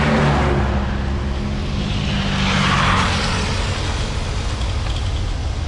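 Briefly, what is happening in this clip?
Steady low rumble of wind and riding noise.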